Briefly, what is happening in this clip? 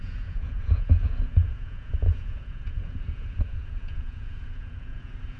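Irregular low thumps and a few sharper knocks on a small boat's deck as dive gear is handled, over a steady hum.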